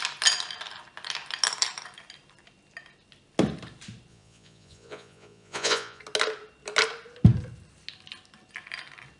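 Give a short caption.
Clinks and knocks of chocolate-bar pieces dropping into a glass blender cup and the cup being handled on the table, in irregular clusters.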